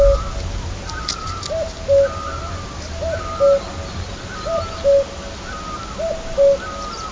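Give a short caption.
A dove.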